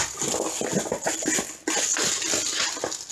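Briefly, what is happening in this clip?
Crinkling and rustling of plastic packaging and a rolled diamond painting canvas with its film covering as it is handled and unrolled, with many small irregular crackles.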